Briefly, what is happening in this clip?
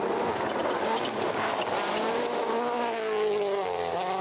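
Rally cars' turbocharged engines at full throttle, the pitch climbing and dropping sharply again and again as they shift through the gears.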